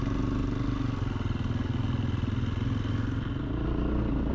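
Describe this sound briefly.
Enduro dirt bike engine running steadily on a trail ride, its note rising and falling with the throttle.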